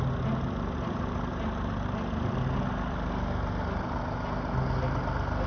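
Tractor engine running steadily.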